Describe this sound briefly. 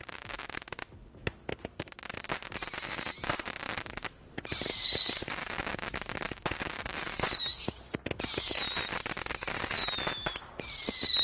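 Corpse Cannon and Brain Buster barrage candles firing shot after shot: a run of sharp pops.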